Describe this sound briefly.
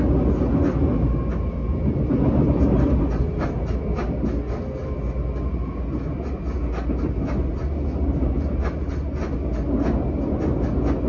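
Running noise inside a Seibu 10000 series electric train car (Hitachi IGBT inverter) travelling at speed. A steady low rumble of wheels on rail is overlaid by many sharp clicks that come in clusters.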